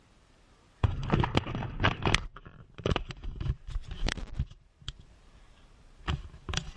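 Handling noise of an action camera being taken down and moved: knocks, bumps and scraping against its microphone, starting suddenly about a second in and going on for several seconds, then a few separate knocks near the end.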